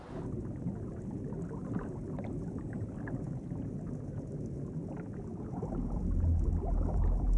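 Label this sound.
underwater ambience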